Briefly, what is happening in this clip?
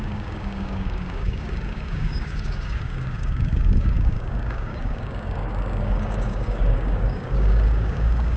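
Outdoor street ambience with an uneven low rumble of wind on the camera microphone, swelling and gusting several times.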